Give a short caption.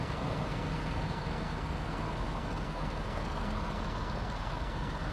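Ford 6.7L Power Stroke V8 turbo-diesel idling steadily.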